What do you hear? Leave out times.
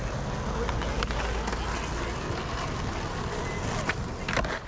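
Skateboard wheels rolling on rough asphalt, a continuous rumble, with sharp clacks of boards hitting the ground.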